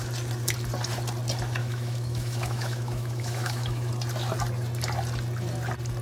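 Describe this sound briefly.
Wet squelching and squishing of raw chicken leg quarters being rubbed with marinade by a gloved hand in a stainless steel pot: many short, irregular squishes. A steady low hum runs underneath.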